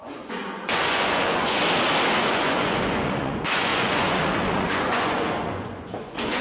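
Loud, continuous rattling demolition noise from a power hammer working on the silo's concrete and steel, echoing in the power dome. It drops out briefly at the start and comes back in about a second later.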